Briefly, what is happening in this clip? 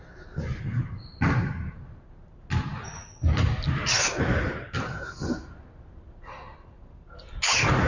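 A barbell Romanian deadlift set with a 135 lb bar.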